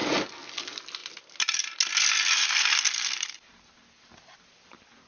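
Dry dog kibble being scooped from a storage bin and poured into a slow-feeder dog bowl: a short rattle at the start, then about two seconds of pellets clattering into the bowl, stopping suddenly.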